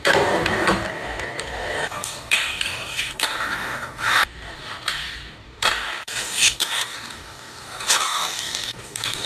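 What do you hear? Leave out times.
A fingerboard ridden with the fingertips: repeated sharp clicks and clacks of the small board popping and landing, with rolling and longer scraping stretches as it slides and grinds along an obstacle edge.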